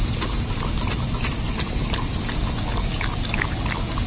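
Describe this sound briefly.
Puppy lapping and smacking at fish soup with rice in a steel bowl: irregular wet clicks and slurps, over a low steady rumble.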